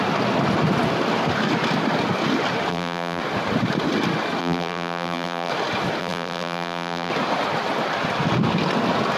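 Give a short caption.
Ride-on miniature steam train running along its track: a steady rattle and rumble of the passenger cars' wheels, with the locomotive's steam hissing.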